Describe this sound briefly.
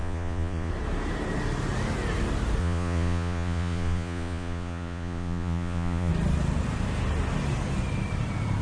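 Street traffic noise from motor scooters and cars riding past, a continuous low engine and tyre noise that swells and eases slightly as vehicles come and go.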